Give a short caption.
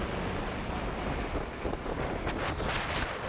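A 12 hp go-kart engine running continuously at racing speed, under heavy wind buffeting on the microphone.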